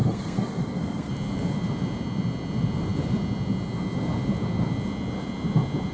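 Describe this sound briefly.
Inside a moving Thameslink Class 700 electric train: steady low rumble of the wheels on the track.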